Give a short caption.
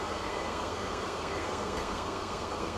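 Tram running along the line, heard from on board.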